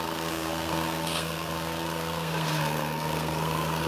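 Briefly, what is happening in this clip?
Diesel engine running steadily.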